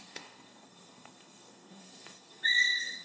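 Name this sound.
food bowl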